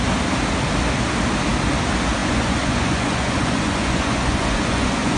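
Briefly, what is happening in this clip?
Water pouring over a low river weir into churning white water: a steady, unbroken rush that does not change.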